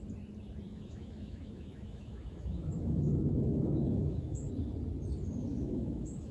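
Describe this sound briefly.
Outdoor ambience of a bird chirping.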